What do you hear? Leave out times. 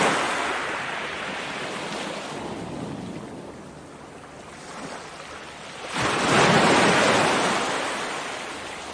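Small ocean waves breaking and washing up a sandy beach.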